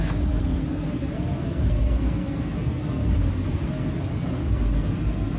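Low, uneven rumble with a faint steady hum underneath.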